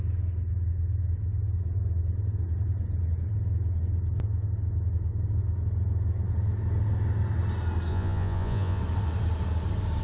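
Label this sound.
freight train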